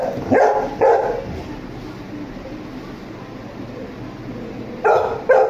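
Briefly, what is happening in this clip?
A dog barking in two runs of four quick barks.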